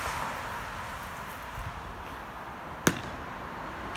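Steady outdoor background noise, with one sharp knock about three seconds in.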